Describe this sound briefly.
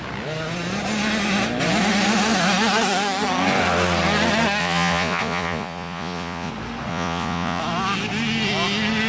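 Motocross dirt bikes racing past on a dirt track, their engines revving up and dropping back over and over as riders accelerate out of turns and shift, several bikes overlapping.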